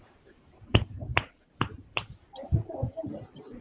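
Four sharp clicks of a stylus tapping on a writing tablet, evenly spaced about 0.4 s apart, then faint low sounds.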